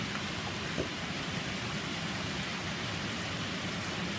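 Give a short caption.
Steady rain falling, a constant hiss of water.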